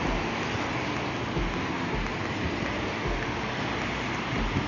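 Steady city street noise from road traffic, with soft low thumps every second or so.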